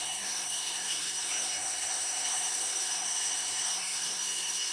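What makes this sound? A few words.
hair clippers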